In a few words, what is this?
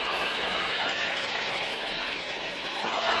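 crowd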